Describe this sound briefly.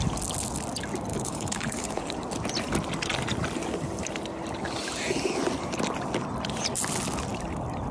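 Mute swans feeding at the water's edge: continuous water splashing and lapping as they dip their bills, with short bird calls now and then.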